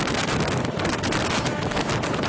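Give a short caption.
Passenger train running at speed, heard from an open coach door: heavy wind buffeting the microphone over a steady clatter of wheels on the track.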